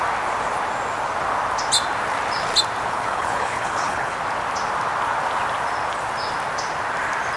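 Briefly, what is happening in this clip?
Songbirds chirping over a steady background rush.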